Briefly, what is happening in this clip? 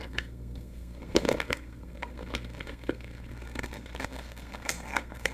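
Paper-and-foil bag of whole-bean coffee crinkling as it is handled and lifted into place.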